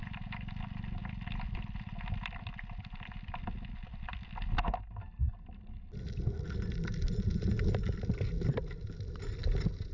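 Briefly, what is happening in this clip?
Water gurgling and sloshing, as heard by a camera in the sea, with scattered knocks and bubbling.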